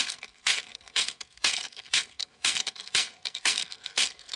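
A stick of wood drawn again and again across a fixed Mora Garberg knife blade, shaving off curls for feather sticks: a sharp scraping stroke about twice a second, about ten strokes in all.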